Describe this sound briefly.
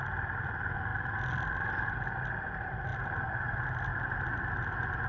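Motorbike running steadily at road speed.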